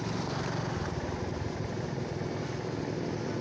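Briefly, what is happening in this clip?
Steady outdoor traffic noise.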